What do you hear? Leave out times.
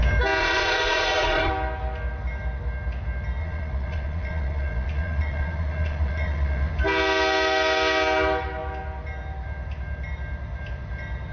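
Diesel freight locomotive's air horn blowing the grade-crossing signal: two long blasts, one short and a final long one, over the low rumble of the passing train. A crossing bell rings steadily underneath.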